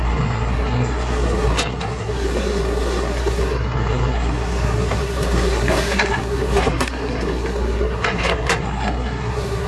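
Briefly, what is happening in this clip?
Doosan hydraulic excavator working: its diesel engine runs steadily with a steady hydraulic whine on top.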